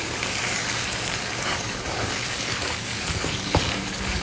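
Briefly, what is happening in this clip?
Shrimp frying in garlic butter and a freshly poured sauce in a frying pan, a steady sizzle with occasional light clicks.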